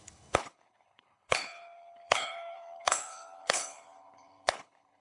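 Pistol shots fired at steel target plates: seven shots about a second apart, four of them followed by the ringing clang of a hit steel plate.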